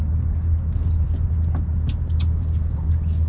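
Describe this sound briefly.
A cast net thrown from a boat's bow.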